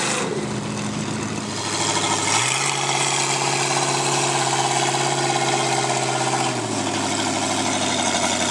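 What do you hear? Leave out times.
Lifted mud truck's engine running.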